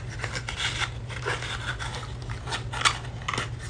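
Irregular small clicks and crinkles of a carded plastic blister pack being worked open by hand to free a small nail polish bottle, which is hard to get out.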